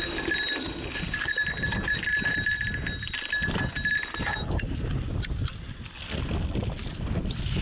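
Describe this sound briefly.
A bell on a mountain bike ringing continuously with one steady pitch, pulsing as the bike jolts over rough singletrack, over the low rumble and rattle of the ride.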